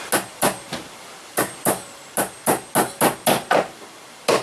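A hammer tapping a cable clip's pin home: about a dozen short, sharp taps in three quick runs, with a short pause about a second in and another near the end.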